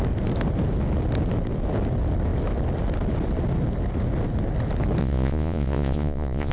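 Strong wind of about 8 to 10 metres a second buffeting the microphone, a loud and constant rumble, with scattered sharp clicks throughout.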